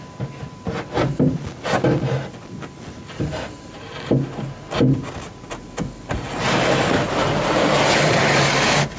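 Soft knocks and rubbing from hands working at the cabinet's top edge, then, about six and a half seconds in, a longer scraping rustle as the thin cut back panel slides down into the carcass.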